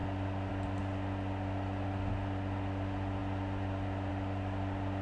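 Steady low electrical hum with an even hiss over it, unchanging throughout, with no other events.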